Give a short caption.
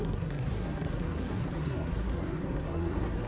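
Go-kart engine running hard on track, heard onboard, its note slowly climbing and dipping as the kart accelerates and slows, over a heavy rumble.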